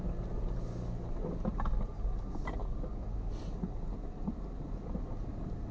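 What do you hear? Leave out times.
Jeep Wrangler Unlimited Rubicon's 3.6-litre V6 running steadily at low trail speed while its 35-inch Nitto Ridge Grappler tyres roll over loose gravel and rock, a low rumble broken by a few sharp ticks of stones.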